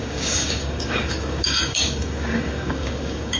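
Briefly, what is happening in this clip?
A fork and knife cutting into an omelette on a glass plate: soft scraping.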